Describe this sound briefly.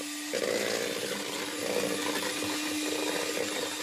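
Handheld electric mixer beating eggs and sugar in a plastic bowl.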